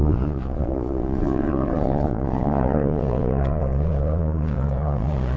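A steady engine drone holding an even pitch.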